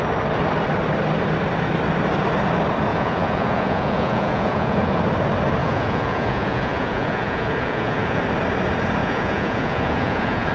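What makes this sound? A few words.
jet engine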